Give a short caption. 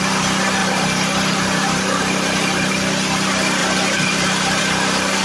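Small single-cylinder engine of a LandWorks drum chipper running steadily at a constant speed on wood gas, the chipper turning with no wood being fed.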